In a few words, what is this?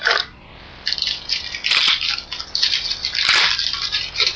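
wrapper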